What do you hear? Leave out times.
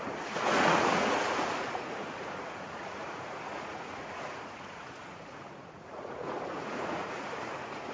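Ocean surf.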